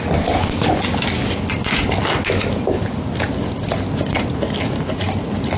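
A pit bull chewing and gnawing at a red rubber Kong toy filled with peanut butter, with irregular sharp clicks of teeth on the rubber among wet chewing sounds.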